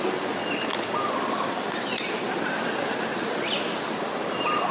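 Steady street ambience with birds chirping now and then, and a sharp click a little over two seconds in.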